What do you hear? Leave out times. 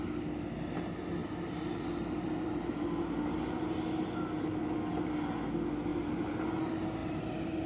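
JCB 3DX Eco backhoe loader's diesel engine running steadily under digging load, with a constant drone and its hydraulics working the bucket.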